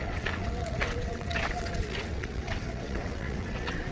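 Outdoor street ambience: indistinct voices of passers-by, with scattered short sounds over a steady low rumble.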